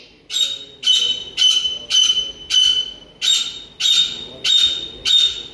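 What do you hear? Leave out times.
Male black francolin calling.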